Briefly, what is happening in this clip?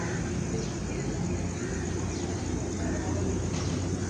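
Steady low rumble of a distant approaching train heard from beside the track, with a few faint chirps over it.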